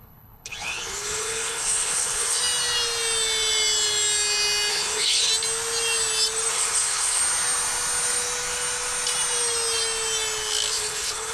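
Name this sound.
rotary tool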